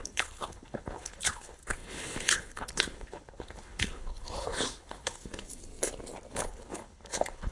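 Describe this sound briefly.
Close-miked chewing and wet mouth sounds of a person eating butter naan with butter chicken gravy, with short smacking clicks all through.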